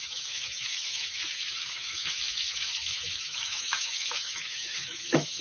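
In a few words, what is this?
frying pork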